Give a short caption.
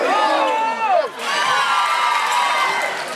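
Live basketball game sound in an echoing gym: a basketball bouncing on the hardwood floor, with players' and spectators' voices calling out.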